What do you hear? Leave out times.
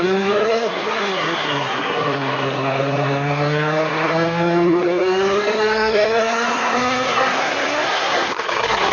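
Heavily tuned Toyota Supra 2JZ inline-six revving hard on a chassis dyno, its pitch climbing and falling through the run.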